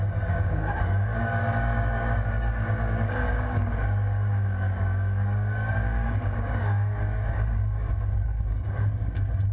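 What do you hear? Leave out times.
Rallycross car's engine running hard, heard from inside the stripped cockpit, its note rising and falling with throttle and gear changes.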